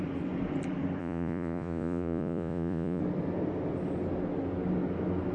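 Steady hum of building ventilation: a low drone with an even rushing noise over it.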